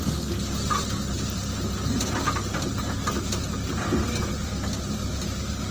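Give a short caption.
Truck engine running steadily as the truck drives, heard from inside the cab.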